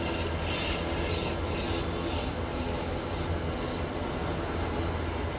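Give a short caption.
Long train of iron ore wagons rolling slowly through a curve: a steady low rumble of wheels on rail.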